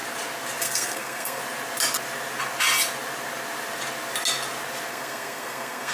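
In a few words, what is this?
kitchen utensils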